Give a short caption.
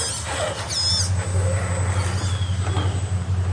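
RC rock crawler's electric drive motor and gearbox whining as it crawls, the pitch rising and falling in short glides as the throttle is worked, over a steady low hum.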